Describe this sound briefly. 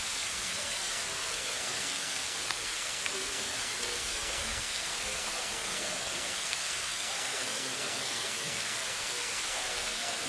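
Steady outdoor hiss.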